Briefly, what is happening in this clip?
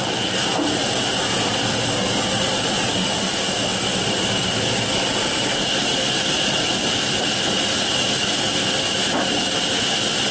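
Sawmill band saw running through wood: a steady high hiss, with a few sharp knocks as the planks are handled.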